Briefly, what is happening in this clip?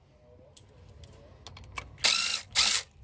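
Power ratchet running in short bursts as it undoes the nut on a throttle-cable rod end.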